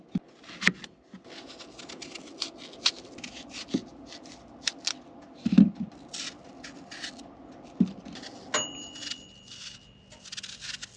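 Kitchen knife cutting and paring an apple on a wooden cutting board: crisp cuts through the fruit, scraping of the blade, and dull knocks of the knife on the board, the loudest about five and a half seconds in. A high steady tone sounds for about two seconds past the middle, and a low hum starts near the end.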